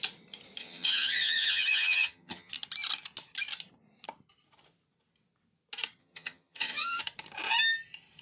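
Joints of a 3D-printed Edelkrone Ortak FlexTilt camera head squeaking as they are moved: PLA printed arms rubbing against aluminium shims. High, wavering squeals come in several spells, the loudest lasting about a second just after the start, with more near the middle and toward the end, and a few clicks between them.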